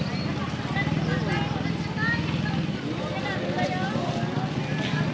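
Market street hubbub: scattered voices of shoppers and vendors over a small motor vehicle's engine running steadily nearby.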